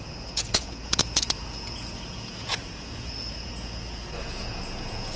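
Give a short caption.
Steady high-pitched chirring of night insects.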